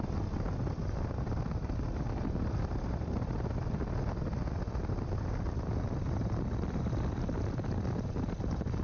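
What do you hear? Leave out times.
1951 Indian Chief's flathead V-twin running steadily at cruising speed, mixed with heavy wind rush over the rider's camera microphone.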